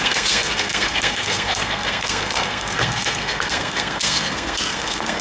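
Puppies' claws clicking and scrabbling on a tile floor as they hop and move about, a scatter of short sharp ticks, with one louder click about four seconds in.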